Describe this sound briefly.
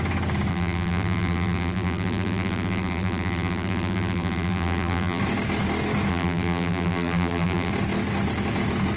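A Honda Blade's single-cylinder four-stroke engine idling loudly and steadily through a BSS aftermarket exhaust, with the choppy, helicopter-like beat of a tuned open silencer.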